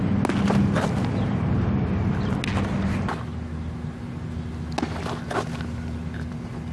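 Baseball popping into a leather catcher's mitt, three sharp smacks about two seconds apart.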